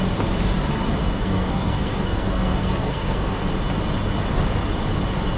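Steady low rumble and hiss of a large indoor market hall's background noise, with faint steady hums, and a faint click about four and a half seconds in.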